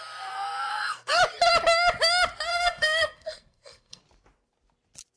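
A girl's loud, high-pitched shrieking laughter in quick repeated bursts, preceded by a breathy drawn-out cry of about a second and a half.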